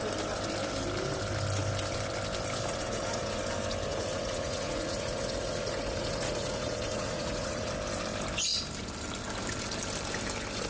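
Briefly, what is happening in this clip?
Water splashing and trickling into a small fish pond from a pump-fed filter, over the steady hum of a water pump.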